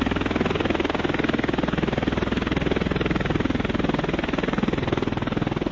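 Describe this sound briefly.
Bell Boeing V-22 Osprey tilt-rotor aircraft running, a steady low rotor and turboshaft engine noise.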